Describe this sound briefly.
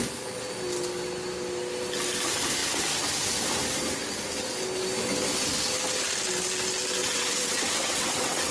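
Hoover bagless upright vacuum cleaner running on carpet.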